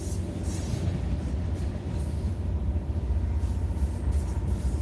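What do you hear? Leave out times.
A BNSF freight train passing on the next track.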